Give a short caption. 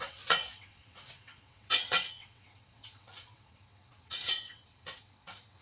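Metal spoon clinking and scraping against a stainless steel bowl while eating: about ten irregular clinks, each with a short metallic ring.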